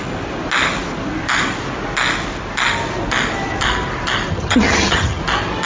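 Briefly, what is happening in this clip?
Plastic ping-pong ball bouncing on a tile floor: a string of sharp ticks that come faster and faster as the bounces shorten.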